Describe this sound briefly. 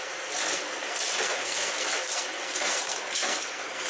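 Two motorized Hot Wheels Criss Cross Crash track sets running at once: their battery-driven booster wheels whir steadily while die-cast cars clatter through the plastic track loops, with rapid clicks and rattles throughout.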